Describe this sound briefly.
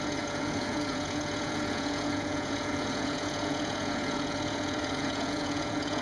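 Wood lathe running with a workshop dust collector, as a bowl gouge cuts into the spinning wood: a steady whir with scraping from the cut.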